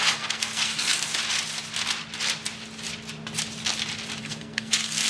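A sheet of parchment paper crinkling and rustling as it is handled, laid over dough and smoothed flat by hand, with many sharp little crackles throughout.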